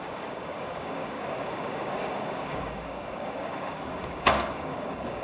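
Steady hiss of heavy rain pouring down, with a single sharp knock about four seconds in.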